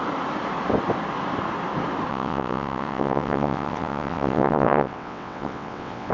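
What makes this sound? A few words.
car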